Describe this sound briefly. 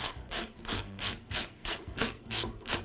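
Screws of a drill press's depth stop indicator block being turned out with a screwdriver.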